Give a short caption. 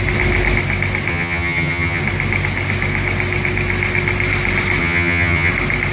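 A carton folder gluer running: a steady mechanical din of belts and rollers with a fast, even pulse.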